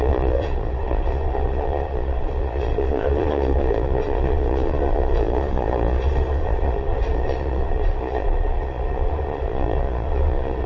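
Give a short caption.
Tobu 6050 series electric train (motor car MoHa 6169, TM-63 traction motors, resistance control) running along the line: a steady rolling rumble with occasional short knocks from the wheels.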